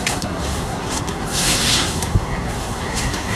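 Wet soil and grass being scraped and pressed back by hand around a buried lawn sprinkler head: soft rustling with a few light clicks.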